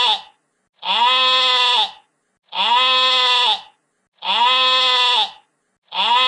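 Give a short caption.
Sheep bleating.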